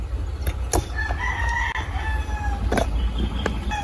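A rooster crowing once, one long call of about a second and a half. Two sharp knocks fall around it, one just before the crow and one after.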